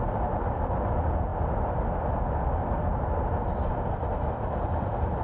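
Steady rushing noise of a KC-135 tanker in flight, airflow and engines heard over the boom operator's channel during boom refuelling, with a brief high hiss about three and a half seconds in.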